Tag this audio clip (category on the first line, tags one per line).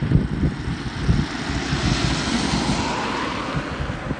Soundscapes > Urban
car
city
driving
tyres